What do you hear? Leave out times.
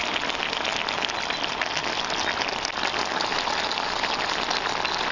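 Coconut-milk sauce simmering hard in a pan of steamed fish with mussels and clams: a steady, dense bubbling and sizzling.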